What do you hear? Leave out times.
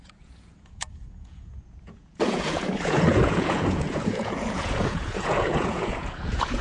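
Paddling a sit-on-top kayak: paddle strokes in the water with wind buffeting the microphone, a loud rough rush with uneven low surges.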